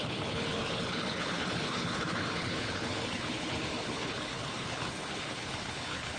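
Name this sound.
model train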